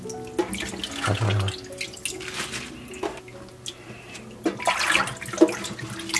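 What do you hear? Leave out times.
Water splashing and dripping in irregular bursts as handfuls of washed bok choy are lifted out of a sink of water and dropped into a plastic strainer to drain.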